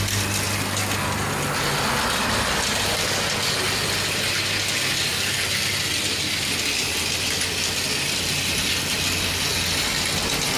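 Battery-powered Plarail toy trains running on plastic track: a steady mechanical whir with faint clicking from wheels and gears, and a low hum that fades out about one and a half seconds in.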